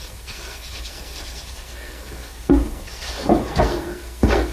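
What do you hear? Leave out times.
Steel trowel scraping and patting wet mortar spread on a plywood subfloor.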